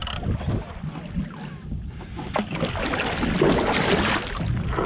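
Kayak paddle strokes sloshing and splashing through choppy sea water, with wind on the microphone. There is a short knock right at the start and a louder swell of water noise past the middle.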